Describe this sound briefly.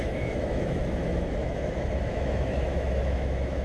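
Laden Kenworth truck's diesel engine running steadily with road noise, heard inside the cab at highway speed.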